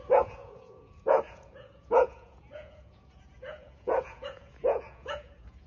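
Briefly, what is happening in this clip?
Young puppies whimpering and yipping in short high cries.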